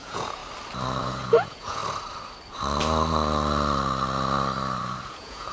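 A person snoring: long, drawn-out snores with short gaps between them, and a short rising squeak about a second in.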